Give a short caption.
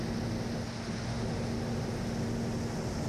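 John Deere combine harvesting standing corn, heard close up at the corn header: engine and header running steadily with a low hum over a dense mechanical hiss.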